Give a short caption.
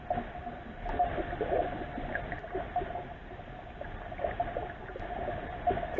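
Muffled underwater river ambience heard by a submerged camera: steady rushing water noise with gurgles and irregular swells.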